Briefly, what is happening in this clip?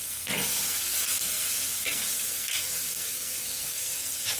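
Pork neck steaks sizzling as they sear on the grate of a charcoal kettle grill over direct heat. A few sharp clicks of metal tongs on the grate come as more steaks are laid on.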